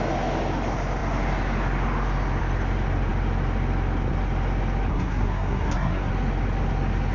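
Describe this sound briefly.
Freeway traffic with semi trucks passing close by: a steady rush of tyre and engine noise over a constant low rumble.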